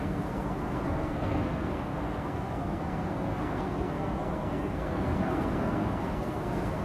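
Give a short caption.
Steady low engine drone of a passing limestone-carrier cargo ship, its diesel engine throbbing across the water with a broad rumble that holds level throughout.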